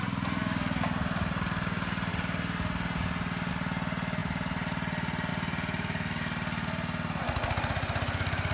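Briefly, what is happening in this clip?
Honda GX200 single-cylinder four-stroke engine on a two-wheel walking tractor towing a trailer, running steadily and growing louder as it approaches.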